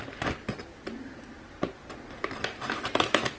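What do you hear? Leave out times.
A taped brown kraft-paper parcel being cut and pulled open with scissors: scattered snips and paper crinkling.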